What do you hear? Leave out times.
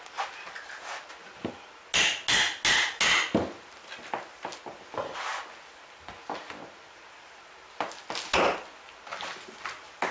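Hammer blows on a steel pry bar, driving it under rotten plywood subfloor.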